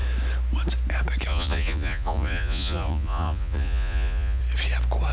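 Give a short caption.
Low whispering and soft murmured voices with many small clicks and rustles, over a steady low hum.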